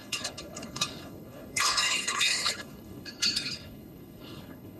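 Several bursts of bright metallic jingling and clinking, each ringing briefly; the loudest lasts about a second, around two seconds in, and a shorter one follows a little later.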